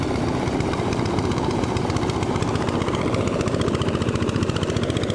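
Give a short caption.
Engine-driven rice thresher running steadily while rice stalks are fed into its drum: a loud, continuous mechanical drone whose pitch wavers slightly up and down.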